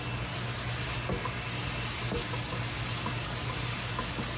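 Frozen ground beef and onions sizzling in garlic butter in a frying pan, over the steady hum of a stove vent fan on low. Two sharp knocks sound about a second apart in the middle.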